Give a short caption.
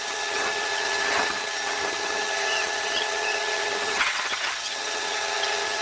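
High, steady mechanical whine from heavy construction machinery working the bridge into place.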